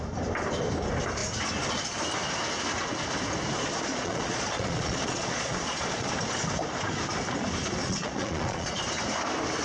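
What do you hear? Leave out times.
Masonry rubble crashing and clattering down from a building being torn apart by a long-reach demolition excavator: a dense, continuous rattle of falling debris.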